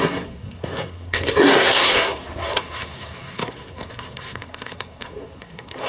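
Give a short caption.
Hands handling a helmet and a plastic GoPro curved adhesive mount, rubbing and scraping the mount against the helmet's hard shell. It comes in three bursts with a few sharp plastic clicks between them.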